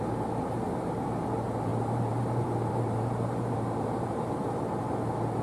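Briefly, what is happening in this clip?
Yoro Railway electric train heard from inside the carriage.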